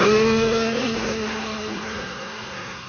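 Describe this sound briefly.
Snowmobile engine revving up as the sled pulls away through deep powder.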